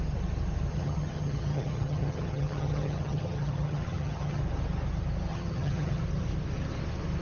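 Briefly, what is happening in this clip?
Narrowboat engine idling steadily, an even low throb.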